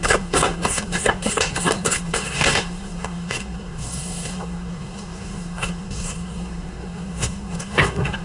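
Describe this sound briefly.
A deck of cards being shuffled by hand.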